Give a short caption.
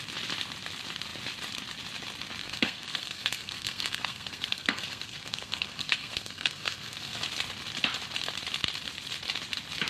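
Open fire of dry palm fronds burning, a steady crackle and hiss with many small sharp pops throughout.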